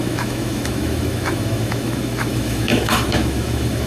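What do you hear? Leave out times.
A few sharp, light clicks and taps as a hot glue gun and rhinestone bling wrap are handled against a cylinder vase.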